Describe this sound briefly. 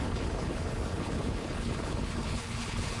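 3DR Solo quadcopter's motors and propellers humming steadily in flight, with wind noise on the microphone.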